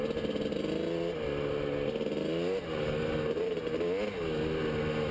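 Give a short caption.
1997 Suzuki RM250's two-stroke single-cylinder engine being ridden hard along a dirt trail, revving up and down over and over as the throttle is opened and closed, with quick rises and drops in pitch.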